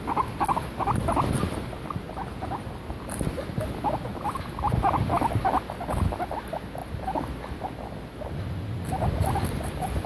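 Guinea pigs, a sow and her young pups, making faint short squeaks in quick runs, with light clicks of chewing on lettuce leaves.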